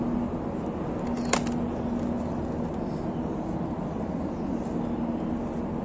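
Steady low background rumble with a faint humming tone that comes and goes, and a single sharp click about one and a half seconds in.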